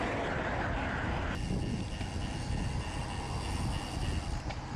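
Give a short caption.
Wind rushing over a bicycle-mounted action camera's microphone while riding a road bike at speed, a steady rumble and hiss mixed with road and traffic noise.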